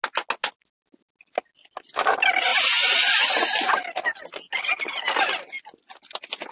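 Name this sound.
power tool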